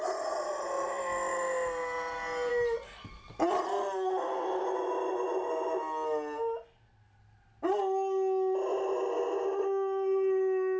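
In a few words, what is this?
dog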